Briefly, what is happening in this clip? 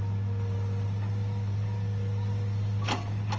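Diesel engine of a Cat tracked log loader running with a steady low drone while its grapple handles logs.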